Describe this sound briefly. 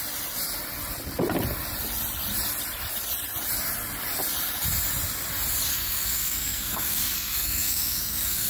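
Garden hose spray nozzle spraying water onto wooden deck boards: a steady hiss of spray and splashing, rinsing off the sanded cedar.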